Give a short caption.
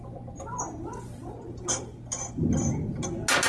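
Small metal clicks and clinks of wing nuts being unscrewed from threaded discs and handled.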